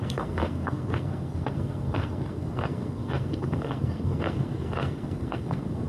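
A person chewing a mouthful of food close to a clip-on microphone: a run of short, irregular wet clicks and smacks, fairly quiet.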